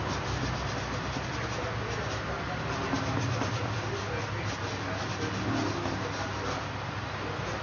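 A drawing tool scratching and rubbing on canvas in quick repeated strokes as a large monochrome figure is sketched.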